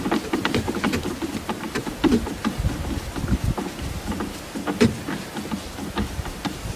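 Hand screwdriver backing a large screw out of a wooden board: scattered small clicks and short creaks of the screw turning in the wood.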